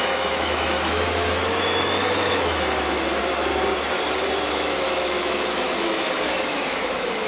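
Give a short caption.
Heuliez GX317 LPG city bus heard from inside the passenger saloon while running: a low rumble under an engine drone that rises and falls in pitch several times, with a few light clicks and rattles.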